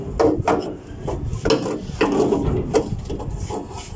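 Irregular knocks, scrapes and rubbing as a gloved hand works on the forklift's loosened exhaust parts, about eight separate strikes; no engine is running.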